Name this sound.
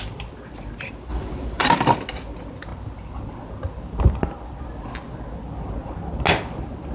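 foil wrapper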